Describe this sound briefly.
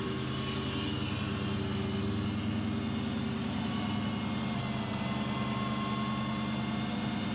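Supercharged 32-valve 4.6-litre V8 being started.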